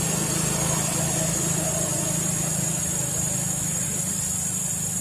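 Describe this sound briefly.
A steady low hum, engine-like, under a steady high hiss, with no distinct calls or knocks.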